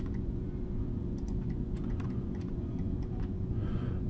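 Computer keyboard keys and mouse buttons clicking irregularly and faintly as SketchUp tools are switched by keyboard shortcut, over a steady low hum.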